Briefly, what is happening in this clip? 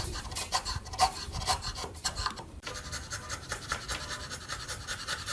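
Hand chisel paring wood.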